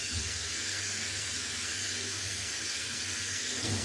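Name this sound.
running water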